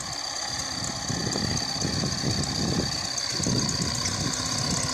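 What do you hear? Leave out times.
MTZ-82 tractor's four-cylinder diesel running steadily as it pulls a spring-tine cultivator through tilled soil.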